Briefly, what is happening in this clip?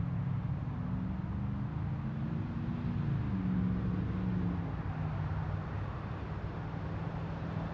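Engine hum of a passing motor vehicle.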